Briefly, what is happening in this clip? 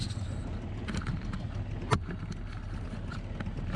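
Small boat motor running steadily with a low hum, holding the inflatable boat against wind-driven waves, with occasional sharp knocks.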